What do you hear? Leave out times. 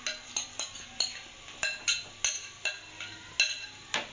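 A spoon scraping and clicking against a glass bowl and a non-stick frying pan as mashed potatoes are scooped into the pan, over a soft sizzle of onions frying in oil.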